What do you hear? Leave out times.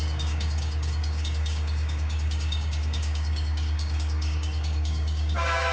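CSX GP60 diesel locomotive's Nathan K5LA chime air horn sounding a series of blasts as the train approaches.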